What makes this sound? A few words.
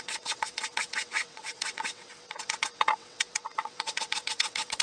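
hand plane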